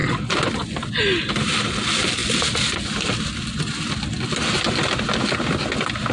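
Tissue paper and a paper gift bag rustling and crinkling as they are handled and pulled apart.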